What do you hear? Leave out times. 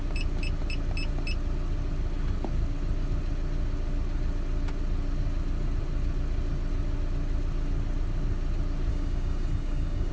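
Ford Ranger engine idling steadily, heard from inside the cab.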